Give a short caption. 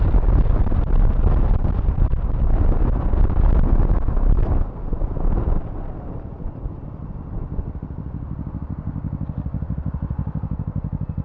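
Honda CBR125R's single-cylinder four-stroke engine under way with loud wind and road noise.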